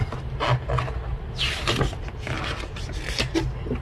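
A picture-book page being turned: a short paper rustle a little before the middle, with faint rubbing of fingers over the paper around it.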